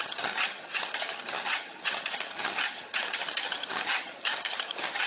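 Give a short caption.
Toyoda automatic shuttle loom running at steady speed, weaving.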